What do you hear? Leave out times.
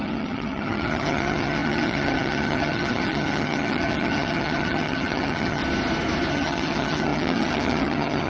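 SNSC backhoe loader's diesel engine running under load while the hydraulic backhoe arm is worked, with a thin whine at times.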